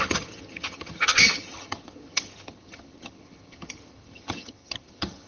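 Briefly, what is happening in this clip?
Fluffy cloud slime kneaded and stretched by hand, giving irregular sticky crackles, pops and tearing sounds.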